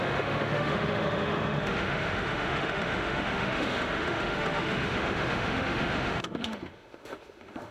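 Kioti DK5310 compact tractor's diesel engine running steadily, stopping abruptly about six seconds in. After that come light metal clicks of a hitch pin being handled.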